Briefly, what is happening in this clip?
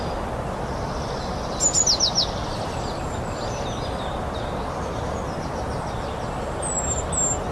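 Wild songbirds calling.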